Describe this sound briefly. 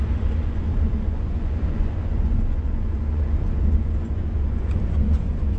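Scania S500 truck driving at road speed, heard from inside the cab: a steady low engine drone with tyre and road noise.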